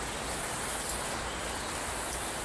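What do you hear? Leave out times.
Outdoor ambience of insects trilling steadily and high-pitched.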